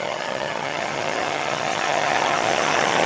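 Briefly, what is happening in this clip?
ŁKA Stadler Flirt electric multiple unit approaching on the station track, its running noise growing steadily louder with a faint whine as it nears.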